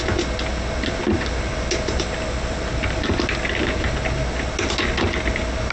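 Keys on a computer keyboard pressed one at a time, in short irregular clusters of clicks as digits are typed in at a command line, over a faint steady hum.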